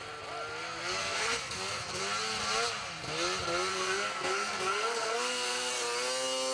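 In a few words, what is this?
snowmobile engine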